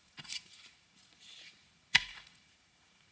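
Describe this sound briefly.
Wood campfire crackling.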